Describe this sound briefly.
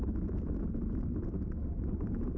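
Mountain bike descending a trail: a steady, loud rumble of wind buffeting the on-board microphone and tyres running over rough ground.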